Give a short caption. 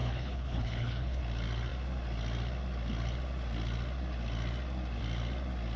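Kubota tractor's diesel engine running steadily as the tractor works through deep wet mud.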